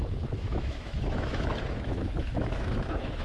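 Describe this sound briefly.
Wind rushing over the camera microphone and mountain-bike tyres rumbling over a dirt downhill trail at speed, with small knocks and rattles from the bike over rough ground.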